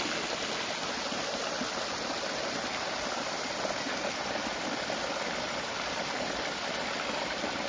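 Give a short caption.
Small woodland waterfall and brook: water running and splashing steadily over rock ledges into a shallow pool.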